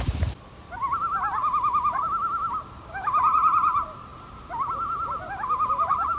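Common loons giving the tremolo call: rapid, quavering laughing calls that overlap one another, in three bouts with short pauses between.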